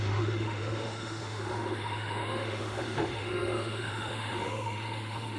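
JCB 3DX backhoe loader's diesel engine running steadily under load while the backhoe arm digs, with a single light knock about two and a half seconds in.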